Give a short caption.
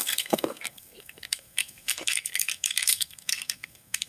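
Small plastic toy pieces clicking and tapping as they are handled and fitted into a plastic toy ice cream truck.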